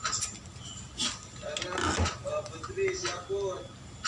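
Scissors snipping through nylon crochet yarn, a short sharp double click about two seconds in, amid lighter clicks of the hook and scissors being handled. A faint voice in the background.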